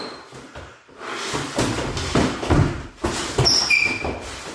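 Boxing gloves thudding and sneakers squeaking and shuffling on a laminate floor as two people spar and grapple. Thuds start about one and a half seconds in, and several short, high squeaks come near the end.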